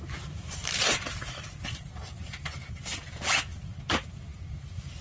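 A few short rustling crackles, the loudest about a second in and three more a little past the middle, over a low steady hum.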